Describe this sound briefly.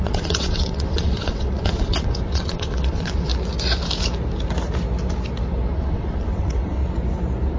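Trading-card pack wrapper being torn open and crinkled.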